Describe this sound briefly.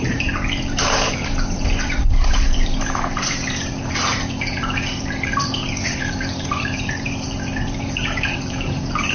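Aquarium air bubbler: a stream of bubbles gurgling and popping in quick, irregular drips over a steady low hum.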